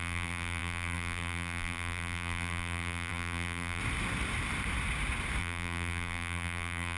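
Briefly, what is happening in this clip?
Steady rush of wind over an action camera's microphone as a tandem parachute glides under an open canopy.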